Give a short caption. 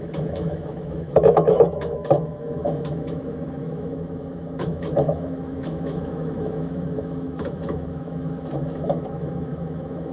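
Electric tram running along its track: a steady rumble and motor hum.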